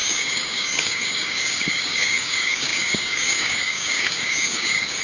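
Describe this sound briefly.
Night chorus of frogs and insects.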